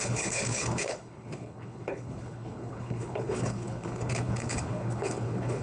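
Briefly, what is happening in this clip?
Glass-cutter wheel scoring a square glass bottle as the bottle is pressed and turned against it in a wooden jig.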